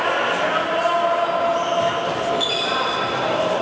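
Indoor futsal play: the ball bouncing and being kicked on the hall floor, with players' shouts, all echoing in the large sports hall.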